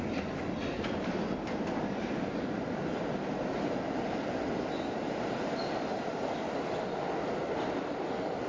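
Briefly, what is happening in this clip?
An R32 subway train rolling into a station along the platform, its wheels running on the rails in a loud, steady rumble.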